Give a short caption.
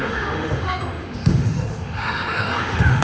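Indoor volleyball play on a hardwood gym court: repeated dull thuds of the ball and players' feet.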